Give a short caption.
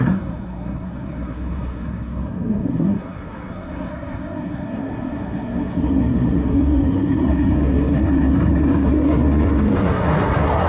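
Heavy dump trucks driving past on a road, their diesel engines running.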